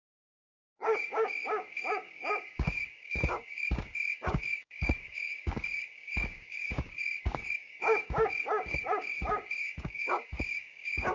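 Night ambience: crickets chirping steadily, with two quick series of hooting calls. From about two and a half seconds in come footsteps on a dirt path, about two a second.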